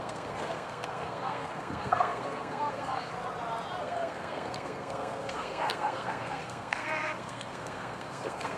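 Indistinct distant voices of people around an outdoor arena, with a horse's hoofbeats as it trots on sand footing.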